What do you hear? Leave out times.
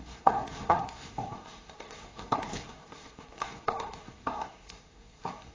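Screwdriver turning screws into a small DC motor's plastic mount on a wooden board: scattered light clicks and knocks, sometimes two in quick succession.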